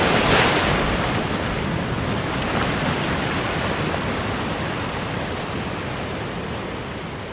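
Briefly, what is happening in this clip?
Ocean surf washing onto a shore.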